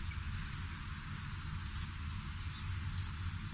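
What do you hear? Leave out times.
Small songbirds calling with scattered short, high chirps.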